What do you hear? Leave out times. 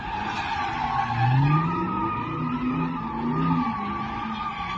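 A car's tyres squealing continuously as it spins in a cloud of tyre smoke, doing donuts. Its engine revs rise and fall underneath the steady high squeal.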